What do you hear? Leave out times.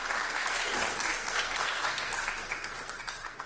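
Audience applauding.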